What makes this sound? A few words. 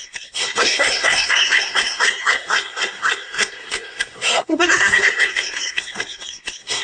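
laughter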